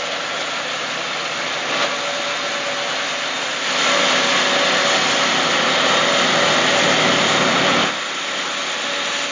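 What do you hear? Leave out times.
CLAAS Lexion 760 TT combine harvester running under load while harvesting wheat: the engine runs steadily, with a whining hum and the rushing hiss of the threshing and cleaning machinery. The level shifts abruptly a few times.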